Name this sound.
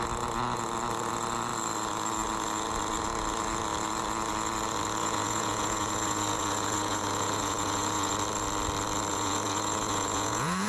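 RC car engine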